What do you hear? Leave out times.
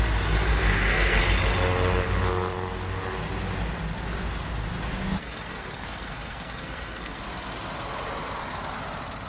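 A diesel truck passing close on the road.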